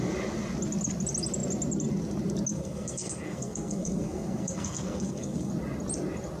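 Small birds giving high, thin chirps in quick short runs, several times, over a low steady rumble.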